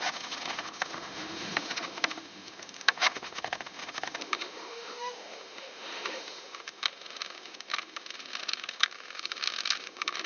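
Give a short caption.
Light workbench handling sounds.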